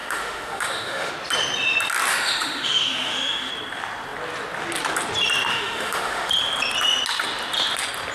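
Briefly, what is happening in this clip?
Table tennis ball clicking off the bats and bouncing on the table through a series of rallies, many hits with a short ringing ping, in a gym hall.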